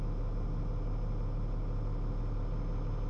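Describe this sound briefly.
A few clicks.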